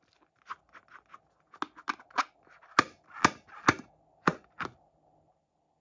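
A filled rubber balloon being handled, giving a run of sharp clicks and taps: a few soft ones at first, then five loud ones in quick succession about three seconds in, stopping at about five seconds.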